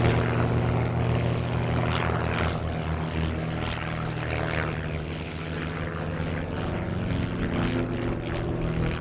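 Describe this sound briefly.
Piston engines and propellers of aerobatic biplanes flying a formation display.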